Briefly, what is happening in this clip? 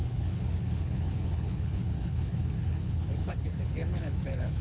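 Pickup truck engine idling with a steady low rumble.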